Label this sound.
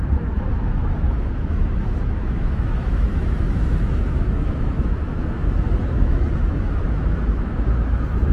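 traffic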